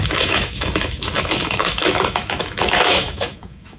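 Costume jewelry being handled: a rapid run of small clicks and rustles as the pieces knock together. It stops abruptly near the end.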